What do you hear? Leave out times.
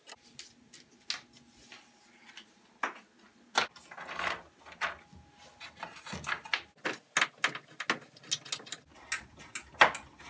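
Wooden sauna wall and heater panels being handled and fitted: irregular knocks, clacks and scrapes of wood on wood.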